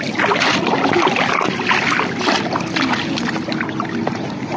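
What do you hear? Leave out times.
Shallow water sloshing and splashing as a bamboo polo fish trap is plunged into flooded, muddy ground and a boy wades and gropes with his hands inside it. Several sharper splashes stand out.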